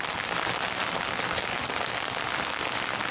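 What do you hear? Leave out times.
Heavy rain pouring onto a wet, puddled surface: a steady hiss, dotted with many individual drops splashing.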